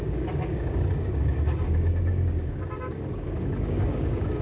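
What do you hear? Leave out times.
Steady low engine rumble and road noise from inside a moving vehicle driving in traffic.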